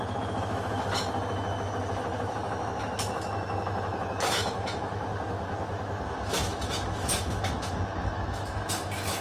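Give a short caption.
Hoover Dynamic front-loading washing machine with its drum spinning down: a steady motor hum and a whine that slowly falls in pitch and fades.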